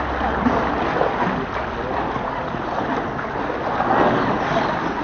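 Water splashing and sloshing as two young polar bears wrestle in a pool, loudest at the start and again a little before four and a half seconds in.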